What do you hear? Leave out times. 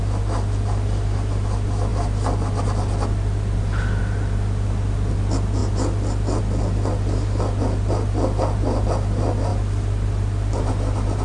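Pencil tip scratching across paper in quick back-and-forth shading strokes, in spells with short pauses, over a steady low hum.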